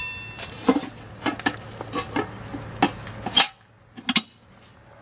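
Metal hubcap being pressed and tapped onto a van's steel wheel: a scatter of light metallic clicks and knocks as it seats.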